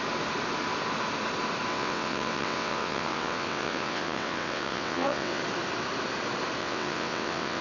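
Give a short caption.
Steady, even rushing background noise.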